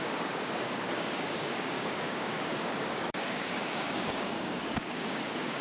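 Steady rush of falling and flowing water from a waterfall stream, an even hiss. There is a single sharp click about five seconds in.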